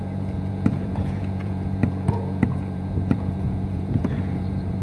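Basketball bouncing on a concrete court: short sharp thuds at irregular intervals, about six in a few seconds, over a steady low hum.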